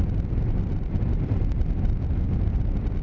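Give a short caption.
Jet airliner's engines at takeoff thrust, heard inside the cabin as a steady, loud low rumble through the takeoff roll, liftoff and initial climb.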